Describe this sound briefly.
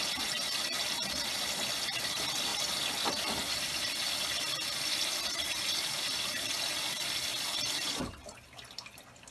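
Maytag Commercial Technology front-load washer running with a load of plush toys: the drum turning with water sounds and a steady motor hum.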